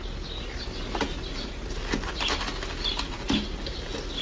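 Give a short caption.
Ice chunk coated in matcha powder being bitten and chewed: soft crackles and crunches throughout.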